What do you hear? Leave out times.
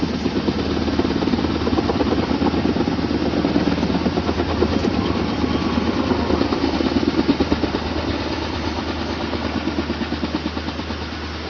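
Steady engine running with a fast pulsing beat and a low hum, swelling and easing a few times.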